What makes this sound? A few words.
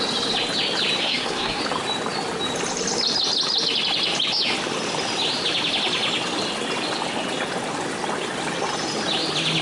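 birdsong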